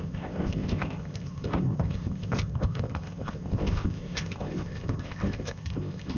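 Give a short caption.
Choppy sea water slapping and knocking irregularly against a small boat's hull, with wind on the microphone and a steady low hum underneath.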